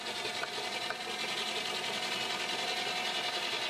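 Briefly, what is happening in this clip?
Steam-engine-driven circular saw bench running steadily while timber is fed through it, a constant whine with many overtones that does not change.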